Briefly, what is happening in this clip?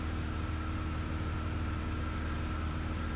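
Single-engine piston aircraft (Embraer EMB-712 Tupi, four-cylinder Lycoming) in flight: engine and propeller drone steadily inside the cabin, with a strong low hum and even noise on top.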